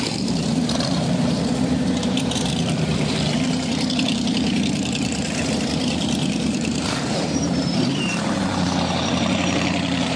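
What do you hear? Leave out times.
Several Boss Hoss motorcycles, each with a Chevrolet V8 engine, riding slowly past one after another, their engines running loud and steady at low speed.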